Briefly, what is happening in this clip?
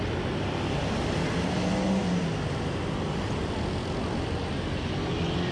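Street traffic: motor vehicle engines running and passing, over steady road noise, with engine pitch rising and falling.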